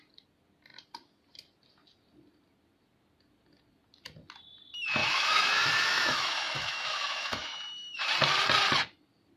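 Electric screwdriver driving a screw through a rubber foot into the bench grinder's base: a run of about three seconds with a steady whine, a shorter run, then two short bursts near the end as the screw is tightened. A few light handling clicks come before.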